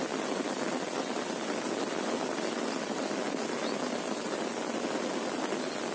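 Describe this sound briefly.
Heavy rain falling steadily: a dense, even hiss of rain with a few separate drop ticks.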